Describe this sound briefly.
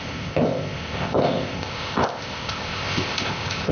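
A heavy log rolled and shoved across corrugated sheet-metal roofing panels.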